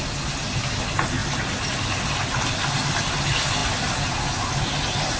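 A methi puri deep-frying in hot oil in a pan: a steady sizzle and bubbling of the oil around the dough.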